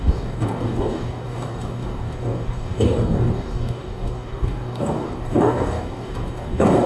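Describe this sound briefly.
Mini tubing cutter being turned around a copper water pipe: short, irregular scraping strokes of the cutting wheel and clicks of the tool on the pipe, with brief pauses between turns while the feed wheel is tightened.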